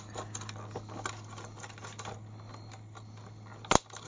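Small clicks and taps of hard plastic parts and a metal pin being handled as the toy excavator's bucket linkage is taken apart, with one sharp, loud click about four seconds in. A steady low hum runs underneath.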